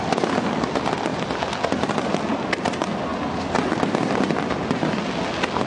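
Fireworks display going off: an unbroken crackle of many sharp pops and bangs from gold crackling shells bursting overhead.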